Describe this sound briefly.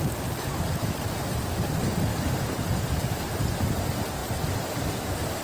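Steady rush of flowing river water, with wind buffeting the microphone in low, uneven gusts.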